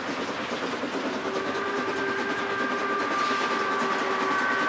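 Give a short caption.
Narrow-gauge steam train running toward the listener with a steady rumble.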